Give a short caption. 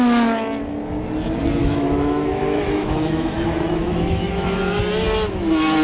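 Several racing cars' engines running hard on a circuit, their notes climbing and dropping again and again through gear changes and braking.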